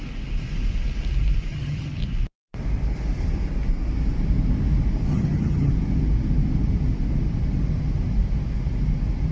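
Steady low rumble of a car driving on a snowy, slushy highway, heard from inside the cabin: tyre and road noise with engine hum. The sound drops out completely for a moment about two seconds in.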